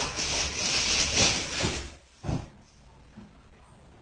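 Plastic wrapping rustling and crinkling as it is handled for about two seconds, then one soft knock and near quiet.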